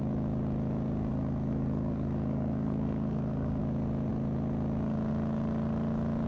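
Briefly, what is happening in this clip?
Triumph Scrambler 1200 XC's 1200 cc parallel-twin engine running at a steady cruise.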